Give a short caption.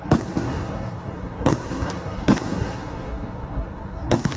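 Aerial firework shells bursting in quick, irregular succession: sharp bangs, often several close together, over a steady background noise.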